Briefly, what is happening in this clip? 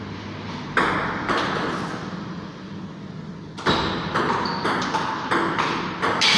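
Table tennis ball being hit back and forth between paddles and bouncing on the table: runs of quick, sharp clicks, several with a short high ring. Pauses between points separate the runs.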